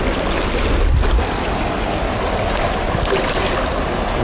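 River current running fast over a rocky riffle: a steady rush of water, with a brief low thump about a second in.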